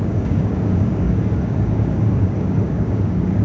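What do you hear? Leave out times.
Steady low roar inside a jet airliner's cabin in cruise: turbofan engine and airflow noise, even and unbroken.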